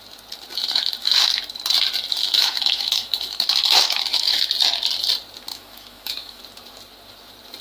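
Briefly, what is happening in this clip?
Plastic and foil packaging crinkling and rustling as it is handled and opened by hand, with scattered light clicks.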